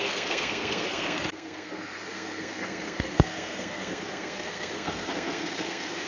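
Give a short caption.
Märklin model trains running on a layout: a steady whir and rattle of the locomotives' motors and wheels rolling on the track.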